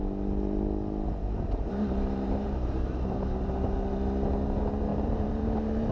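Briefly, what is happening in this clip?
BMW R1200GS Adventure's boxer twin through an aftermarket SC Project GP exhaust, pulling through the gears: its note climbs in pitch and drops back at each upshift.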